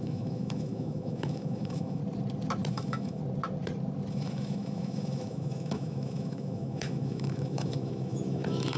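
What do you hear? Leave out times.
Long-handled hoe chopping into hard, dry soil.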